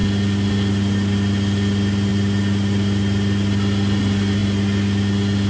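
Steady low electrical hum with a faint hiss underneath, unchanging throughout: the background noise of the recording chain.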